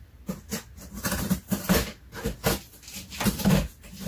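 A cardboard shipping box being handled and opened: irregular scrapes, rustles and taps of cardboard and packing tape, the loudest knock about three and a half seconds in.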